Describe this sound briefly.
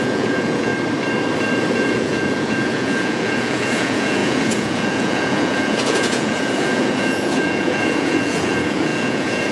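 Container freight train wagons rolling slowly past at close range: a steady heavy rumble with scattered clicks and clanks of the wheels over the rails, and a steady high-pitched ringing tone above it.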